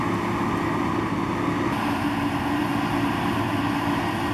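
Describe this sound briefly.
Claas Lexion 550 combine harvester running close by.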